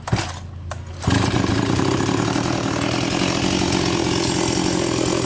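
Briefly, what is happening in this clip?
Stihl 026 Magnum 49 cc two-stroke chainsaw idling with a few handling knocks.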